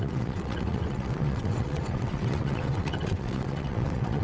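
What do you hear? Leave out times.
Car driving on a loose gravel road, heard from inside the cabin: a steady low rumble of tyres on gravel with frequent small clicks of stones striking the underbody.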